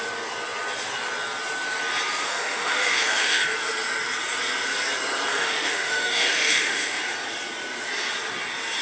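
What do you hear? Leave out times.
M55 Geophysica's twin turbofan engines running at low power as the jet rolls out along the runway after landing: a steady high whine over a wide rushing noise.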